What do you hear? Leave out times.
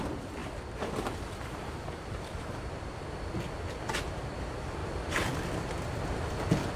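Large banana leaves rustling and swishing in a few bursts, with a couple of sharp snaps, over a steady hiss and a thin, steady high-pitched tone.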